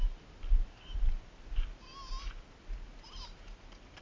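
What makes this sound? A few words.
footsteps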